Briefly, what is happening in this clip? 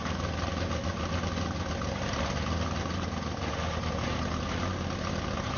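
Porsche 911 GT3 Cup race car's flat-six engine idling steadily.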